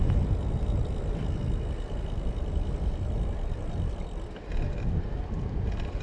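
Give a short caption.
Wind buffeting the microphone of a camera riding on a moving bicycle: a rumble that rises and falls.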